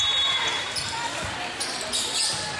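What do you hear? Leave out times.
Volleyball gym ambience: players and spectators shouting and cheering, with a volleyball being hit and bounced on the court. Short high referee whistle blasts sound several times.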